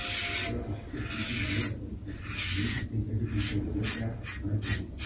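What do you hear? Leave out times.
Double-edge safety razor scraping through lathered stubble on a shaved scalp, on a first pass against the grain.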